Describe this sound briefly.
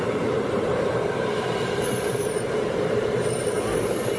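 Tracked armoured vehicles, M1 Abrams tanks, running.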